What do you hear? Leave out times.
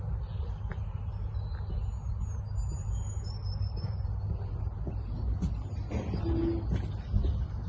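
Wild birds singing: many short, high whistled notes repeating throughout, over a steady low rumble.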